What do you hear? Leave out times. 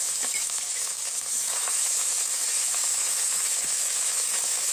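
Garlic and ginger paste frying in hot oil in a metal kadai, a steady sizzle, while a metal spatula stirs and scrapes through it.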